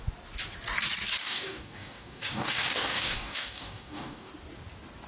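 Plastic snack wrapper crinkling as it is squeezed and handled, in several irregular bursts, the loudest about one and two and a half seconds in.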